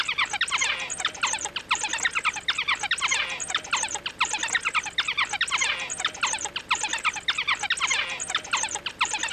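African wild dogs (painted dogs) twittering: many short, high-pitched chirps and squeals from several animals, overlapping in a rapid, unbroken chatter.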